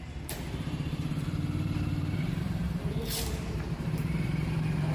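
Eicher 485 tractor's three-cylinder diesel engine idling steadily. A brief rasping noise cuts in about three seconds in.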